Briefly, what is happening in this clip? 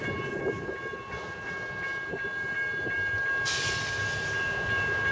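Diesel freight locomotive's air horn: the tail of one blast as the sound opens.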